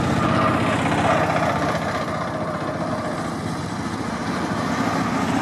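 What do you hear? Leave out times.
Road traffic passing close by: vehicle engines and tyres swell and fade as they go past.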